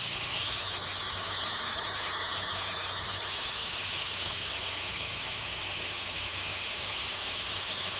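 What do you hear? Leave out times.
Air-powered spray gun spraying glue: a steady hiss of air and adhesive mist that starts suddenly and keeps on at an even level.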